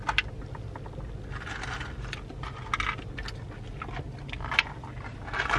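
Ice rattling and clicking in a plastic cup of iced coffee, with a few short sips through a straw, over a low steady car-cabin rumble.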